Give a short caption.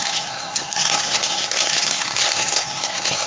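Crinkling, rustling noise with scattered light crackles and clicks, from something being handled off-camera while spices are readied for a pakora batter.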